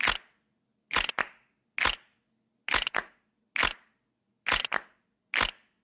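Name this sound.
clicks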